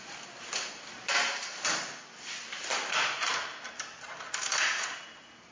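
Plastic covers and trays of an HP LaserJet M436nda copier being handled and opened: a few short scraping swishes with sharp plastic clicks.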